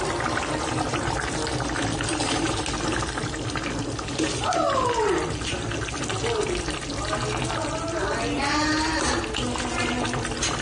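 Pork and taro-leaf curry boiling hard in an aluminium pan, with steady bubbling and a metal ladle clicking against the pan as it is stirred. A short falling voice-like call is heard about halfway through.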